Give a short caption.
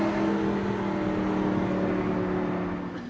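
Engine drone and road noise at steady motorway cruise, heard from inside a car cabin.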